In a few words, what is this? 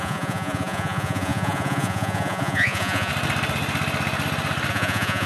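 cultivator engine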